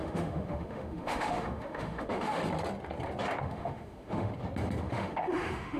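Foosball table in fast play: a quick, irregular run of sharp clacks and knocks as the ball and the players' plastic figures and rods strike, with a denser burst of knocks about four and a half seconds in.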